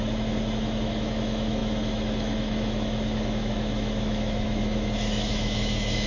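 A car idling steadily, and about five seconds in a small electric motor in a motorized license-plate curtain runs for about two seconds with a high whir as it covers the plate.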